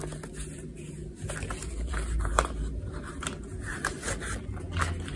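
Paper banknotes being sorted and shuffled by hand: soft rustling with a few light crinkles.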